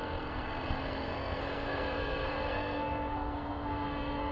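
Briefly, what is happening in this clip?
Honda C70's single-cylinder four-stroke engine running through a pisang (banana-style) exhaust while riding.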